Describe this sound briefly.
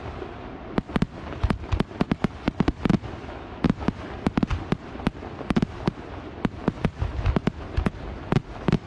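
Aerial firework shells bursting.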